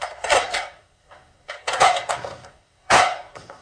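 Stacks of plastic buttons tied together with thread dropped into a round metal biscuit tin, clattering against the metal. Three main clatters, the loudest near the end.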